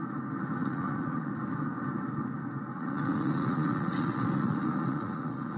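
Pellet grill running with a steady low hum, typical of its combustion fan, and a high hiss that swells for about a second roughly three seconds in.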